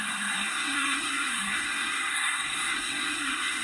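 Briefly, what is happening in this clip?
Formula SAE race car's engine heard onboard from the roll bar, running hard at a fairly steady pitch. It drops sharply as the driver lifts off for corners.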